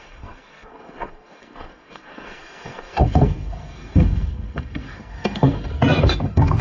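Lumber being handled and set down: wooden knocks and thumps with deep rumbling handling noise on the microphone, plus a brief clink about five and a half seconds in. It cuts off suddenly near the end.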